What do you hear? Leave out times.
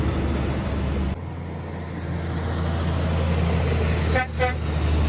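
Heavy diesel trucks driving past one after another, engines running loud and steady, with sudden changes between passes.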